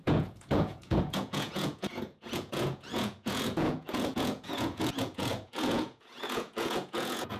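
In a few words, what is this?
impact driver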